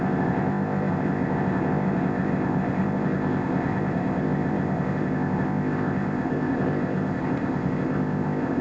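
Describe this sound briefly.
The Airbus A320-232's IAE V2500 turbofan engines and rushing air heard inside the passenger cabin, a steady drone with a few held tones through it.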